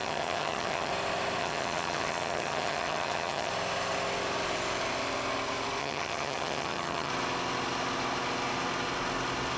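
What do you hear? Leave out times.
Mortar plaster spray machine running steadily while cement mortar is sprayed through its hose and air-fed spray gun.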